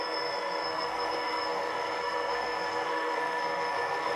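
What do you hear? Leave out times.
HO scale model train rolling along the track.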